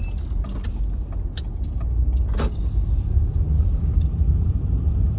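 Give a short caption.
Steady low rumble of a car driving, engine and tyre noise heard from inside the cabin.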